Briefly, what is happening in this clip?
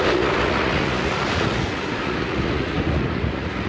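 Wind rushing over a bicycle-mounted camera's microphone while riding, with road traffic running alongside.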